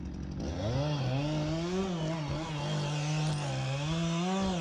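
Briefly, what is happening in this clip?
Top-handle chainsaw running at high revs and cutting through a conifer trunk, its engine note rising and falling again and again as the throttle is worked.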